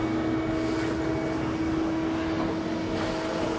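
Ridgid wet/dry shop vacuum running with a steady drone, its hose sucking debris out from between the exposed floor joists.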